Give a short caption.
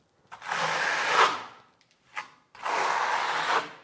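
Notched trowel spreading a thick coat of lime plaster across a wall panel.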